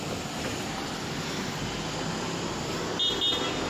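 Steady street traffic noise, with two short high-pitched car-horn toots a little after three seconds in.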